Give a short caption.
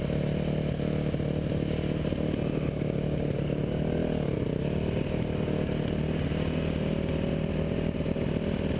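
The rider's own dirt bike engine heard close up, running steadily under way along a trail.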